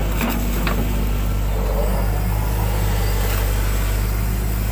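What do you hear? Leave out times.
Hydraulic excavator's diesel engine running steadily under load while the bucket digs and scrapes mud out of a drainage ditch.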